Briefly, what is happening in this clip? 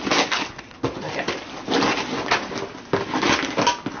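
Brown wrapping paper and packing tape being torn and pulled off a cardboard box, in irregular rips and crinkles.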